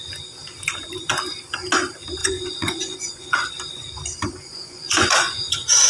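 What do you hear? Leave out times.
Close-up eating sounds: irregular soft clicks and smacks of chewing a mouthful of mustard greens and bird's-eye chili, along with a fork and spoon working on the plate.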